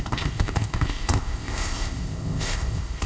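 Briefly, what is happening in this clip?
Typing on a computer keyboard: irregular key clicks as a terminal command and a password are entered.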